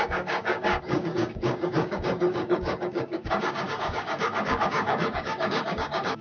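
Hand rasp scraping a wooden chair part in quick, repeated back-and-forth strokes, shaping a glued-in wood patch. Near the end a power sander starts up with a steady hum.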